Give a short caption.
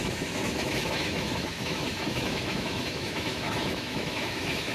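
A passenger express train running on the rails, its wheels keeping up a steady clickety-clack.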